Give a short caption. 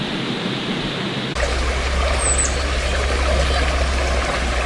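Water of a small creek flowing and trickling.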